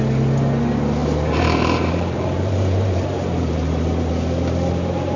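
Cummins ISL straight-six diesel engine of a 2002 New Flyer D40i transit bus with an Allison B400R automatic, running under way. Its pitch steps down about a second in and climbs again about three seconds in, with a brief hiss about a second in and a faint high whine.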